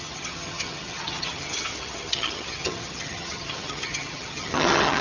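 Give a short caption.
Automatic bottle screw-capping machine and conveyor running: a steady motor hum with scattered light clicks and clinks of the glass bottles and caps.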